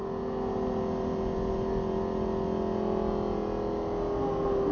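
Lamborghini Gallardo LP 570-4 Super Trofeo race car's V10 engine running at a steady, unchanging pitch, with a second tone joining near the end.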